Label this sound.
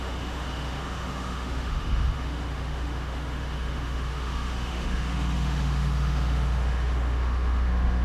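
car engine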